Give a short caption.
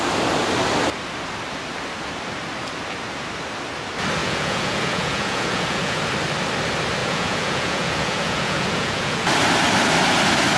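Whitewater of the North Fork Skokomish River rushing over rocks in rapids and a cascade, a steady loud noise.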